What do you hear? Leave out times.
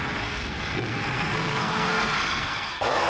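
Snowmobile engines revving and easing off as the sleds are ridden through deep snow, with several sharp rises in pitch.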